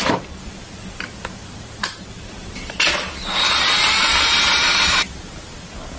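Cordless drill running for about two seconds, spinning a beer can in ice, its motor whine rising slightly before it cuts off suddenly. Handling clicks and knocks come before and after it.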